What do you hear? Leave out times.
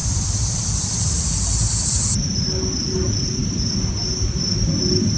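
Insects chirring.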